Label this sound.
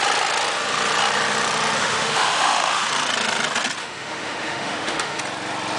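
engine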